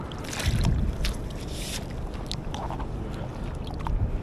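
Water sloshing and splashing, with two short splashy swells in the first two seconds and a few small clicks and knocks.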